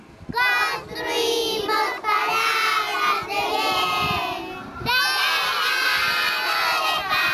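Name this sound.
children's chorus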